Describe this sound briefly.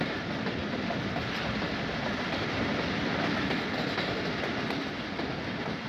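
Passenger train coach running along the track, heard from its open door or window.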